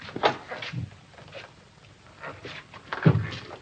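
Footsteps and shuffling on a wooden floor with a wooden door being opened: a handful of separate knocks and scuffs, the loudest about three seconds in.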